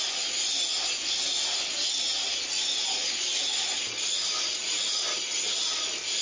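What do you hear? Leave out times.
Leaf-spring steel knife blade being sharpened by hand on a wet sharpening stone: steady, rhythmic back-and-forth scraping strokes.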